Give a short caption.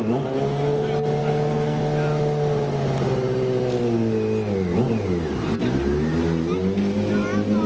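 Stunt sportbike engine revving hard over and over, its pitch swinging up and down with each throttle blip, with a few short bursts of tyre squeal from the rear tyre.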